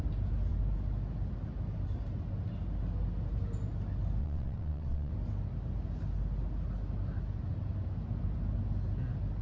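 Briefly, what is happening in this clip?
Cabin noise inside an X'Trapolis electric suburban train: a steady low rumble of wheels and running gear, with a few faint falling tones as the train slows into a station and comes to a stop.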